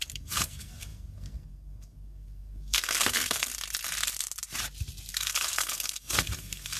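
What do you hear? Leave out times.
Soft clay being squeezed and pulled apart by hand, giving off a dense run of crackling and tearing.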